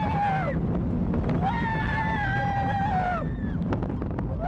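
Roller-coaster riders screaming: three long, high held screams, each dropping in pitch as it trails off, over the rumble of the coaster train and wind buffeting the microphone.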